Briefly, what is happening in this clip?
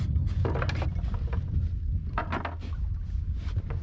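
Metal anchor chain clinking and a small folding grapnel anchor knocking as they are hauled aboard by hand, in a series of short irregular clinks over a steady low rumble.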